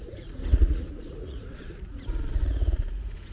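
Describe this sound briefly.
Feral pigeons cooing, broken by several loud, low buffeting thumps on the microphone.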